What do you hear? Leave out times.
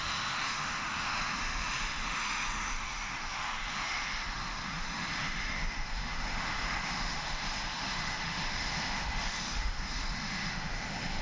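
A Boeing EA-18G Growler's twin General Electric F414 turbofan engines running at taxi power: a steady high whine over a rushing hiss.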